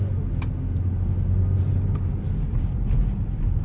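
Car heard from inside the cabin while driving: a steady low engine and road hum, with a faint click about half a second in.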